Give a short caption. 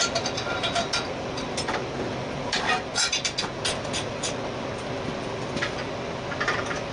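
Scattered metal clicks and knocks from tools being handled.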